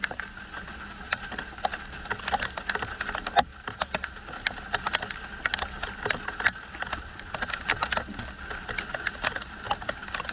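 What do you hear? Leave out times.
Steady rain falling during a thunderstorm, with many individual drops clicking sharply on surfaces close to the microphone.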